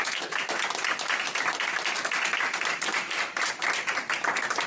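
Small audience clapping steadily after a speech.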